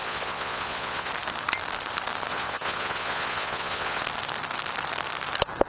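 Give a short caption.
Heavy rain falling, a steady dense hiss.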